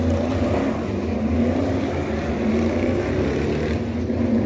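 EuroNASCAR stock cars' V8 engines passing one after another along the straight, a loud, steady engine sound without hard revving.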